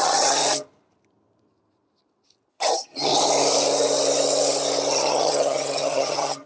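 Wheel foam sprayed onto a car wheel from a sprayer: a steady hiss of under a second, then after a pause a short puff and a longer spray of about three and a half seconds, with a low steady hum under the hiss.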